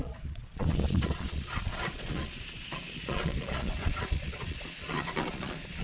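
Hamburger patties sizzling on a portable propane grill as they are flipped with a metal spatula, with clicks and scrapes of the spatula on the grate. The sizzle swells about half a second in.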